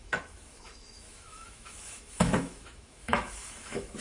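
A few sharp knocks and clunks, the loudest about halfway through, as a kitchen knife is put down in a plastic basin in a stainless steel sink. Near the end the kitchen faucet comes on and water runs into the sink.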